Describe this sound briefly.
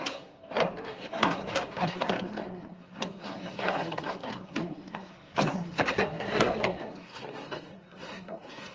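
Stainless steel flue pipe sections being worked together by hand: irregular scraping, rubbing and clicking of metal on metal as a section is twisted and pushed onto the next.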